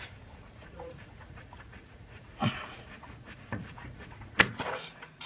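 Scattered scrapes, rustles and clinks of gloved hands and a hand tool working on a car's front suspension around the brake drum and ball joint. The sharpest, loudest metallic click comes a little before the end.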